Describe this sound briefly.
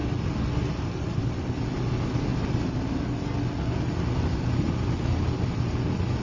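Flux-cored wire-feed (MIG) arc welding on galvanized steel: the arc crackling and sizzling steadily as a long bead is run.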